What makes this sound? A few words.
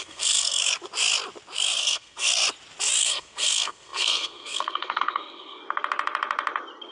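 skunk; woodpecker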